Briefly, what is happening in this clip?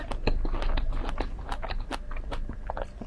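Biting into and chewing fresh strawberries close to a clip-on microphone: a steady run of small sharp clicks and smacks from the mouth.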